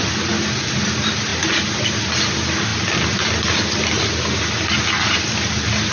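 Potato sticks deep-frying in oil in a metal wok, a steady sizzle. From about a second in, metal tongs stir the fries, with scattered sharp clicks against the wok.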